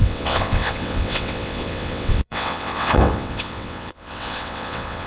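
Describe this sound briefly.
Kitchenware handling: a ceramic baking dish knocked and set down.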